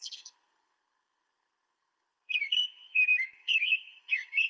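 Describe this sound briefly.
American robin singing.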